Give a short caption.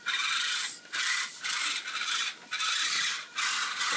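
Losi Micro Crawler's small electric motor and gearbox whirring in stop-start bursts as it crawls, with its tyres rubbing and scraping over the plastic bodies of other RC cars.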